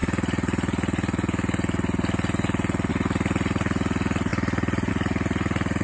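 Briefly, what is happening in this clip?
Walk-behind tractor's small petrol engine running steadily at working speed while it pulls its lug wheels and tines through the soil between rows.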